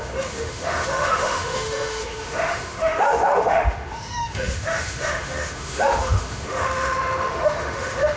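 Dogs barking and yipping in short, scattered calls, loudest about three seconds in and again about five and a half seconds in.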